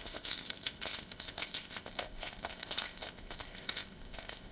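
The crinkly plastic film wrapper of a nut-and-caramel snack bar being torn and peeled open by hand: a dense run of sharp crackles, loudest about three seconds in.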